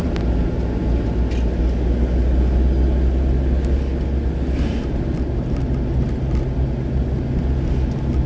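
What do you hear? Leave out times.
Engine and road noise of a moving vehicle heard from inside its cab.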